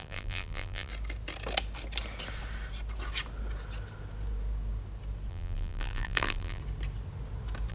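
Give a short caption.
Scissors cutting through paper card in a long run of irregular snips.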